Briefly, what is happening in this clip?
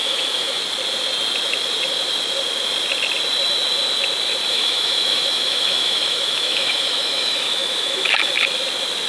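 Underwater sound picked up by a GoPro in its waterproof housing.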